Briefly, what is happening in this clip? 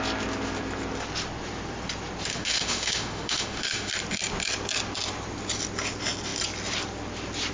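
Long knife sawing through a large bluefin tuna's skin and flesh.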